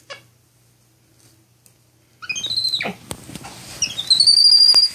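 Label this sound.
monkey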